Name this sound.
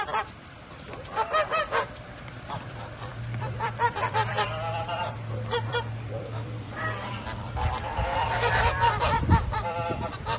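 goose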